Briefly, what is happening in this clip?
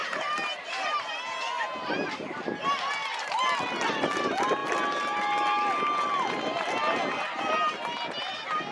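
Many voices shouting and calling out at once across a lacrosse field, overlapping, some as long held calls, with frequent sharp clacks of lacrosse sticks.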